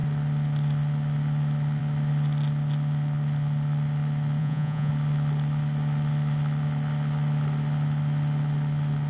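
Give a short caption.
The small piston engine of a powered hang glider running steadily in flight, a constant drone at one unchanging pitch.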